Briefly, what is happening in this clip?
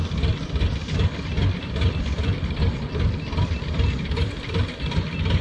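Kubota DC70 combine harvester's diesel engine running steadily with a low, rough throb as the machine cuts rice in soft, boggy ground.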